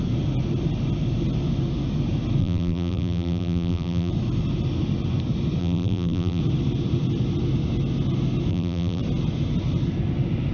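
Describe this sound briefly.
Steady cabin noise of a Boeing 737-800 in flight, heard from a window seat beside the wing: the CFM56-7B engines and the rush of air make a low, even rumble.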